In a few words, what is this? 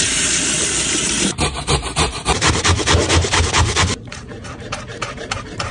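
water tap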